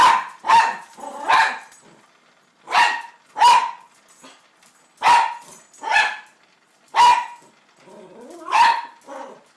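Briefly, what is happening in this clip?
Toy fox terrier barking in bursts of sharp, high-pitched barks, about twenty in all, in groups of one to six with short pauses between. This is defensive barking at a small moving toy bug on the floor.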